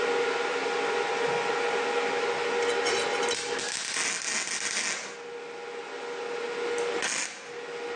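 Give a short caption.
MIG welding arc from a Stahlwerk MIG 135 IGBT inverter welder, crackling and spitting in short test beads, which the owner says he is making without shielding gas. There are four bursts.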